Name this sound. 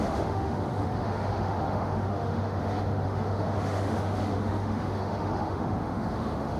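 ship engine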